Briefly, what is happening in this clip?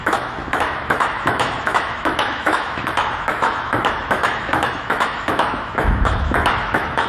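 Table tennis rally.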